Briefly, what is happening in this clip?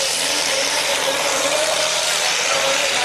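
John Deere 5310 tractor's four-cylinder diesel engine running hard under heavy load as it drags a weighted sled through ploughed soil, steady throughout with a slightly wavering pitch.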